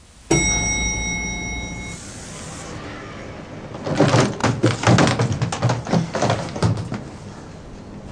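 Elevator arrival chime rings once, fading over about a second and a half, as the lift doors slide open. From about three and a half seconds in, the wheels of hard-shell rolling suitcases rattle and clatter as they are pulled out over the elevator threshold.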